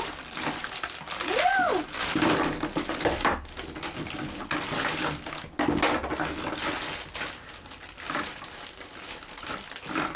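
Plastic toy-playset pieces and their packaging being handled: crinkling with scattered sharp knocks and clicks as parts are knocked together and fitted. A short rising-and-falling voice sound comes about one and a half seconds in.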